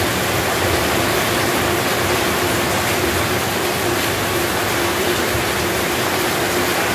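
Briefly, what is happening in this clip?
Heavy rain falling steadily onto wet ground and puddles, an even, constant hiss.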